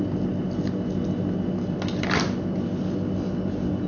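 Hands working soft rice-flour dough in a bowl, a soft rubbing and squishing, with one brief louder rustle a little past halfway, over a steady low hum.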